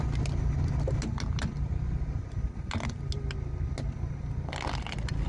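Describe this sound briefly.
A car tyre rolling slowly over plastic toys on asphalt: the car's steady low rumble under clusters of sharp cracking and snapping as the plastic breaks under the wheel.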